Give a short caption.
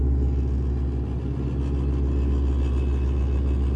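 Small ride-on roller's diesel engine running steadily as the roller drives over a gravel base, with a strong, deep hum.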